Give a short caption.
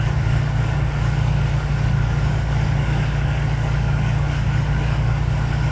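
Domestic cat purring: a steady low rumble that runs without a break.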